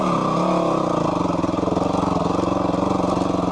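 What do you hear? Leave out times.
Yamaha WR250F dirt bike's single-cylinder four-stroke engine running under load on rough ground, its revs rising and falling constantly as the throttle is worked.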